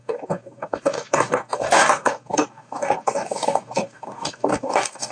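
Crinkling and tearing of a trading card pack's foil wrapper as it is opened and handled: irregular crackles, with one sharp, louder snap a little over one and a half seconds in.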